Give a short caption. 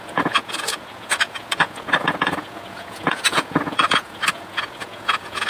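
Spatula spreading whipped cream across a glass baking dish: irregular soft scrapes and short clicks as the blade smears the cream and knocks against the glass.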